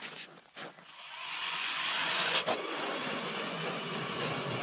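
Power ice auger drilling a hole through lake ice: it builds up about a second in, then runs steadily as it cuts.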